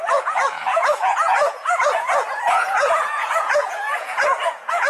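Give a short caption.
A pack of hunting dogs barking and yelping all at once without a break, many excited voices overlapping.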